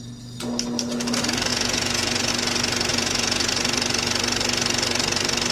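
A small machine starts up with a few clicks about half a second in, then runs steadily with a constant hum and a rapid, even clatter.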